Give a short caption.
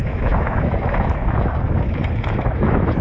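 Wind buffeting a helmet- or bike-mounted GoPro microphone during a mountain bike ride over a rocky trail, a steady low rumble peppered with frequent short rattles and knocks from the bike.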